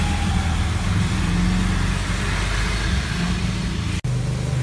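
Steady low motor hum, with a momentary break about four seconds in.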